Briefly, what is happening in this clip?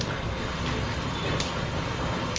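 Steady rushing noise of an LPG gas burner heating a large aluminium pot of spiced water, with a few light clicks.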